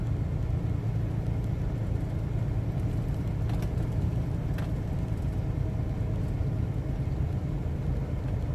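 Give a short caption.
Semi-truck's diesel engine running steadily at crawling speed, heard from inside the cab, with tyre noise on a gravel road.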